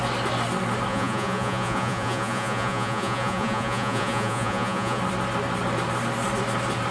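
Shrimp boat's engine running steadily, a constant mechanical hum with an even, unchanging pitch.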